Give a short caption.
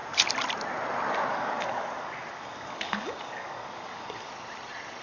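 Creek water trickling steadily.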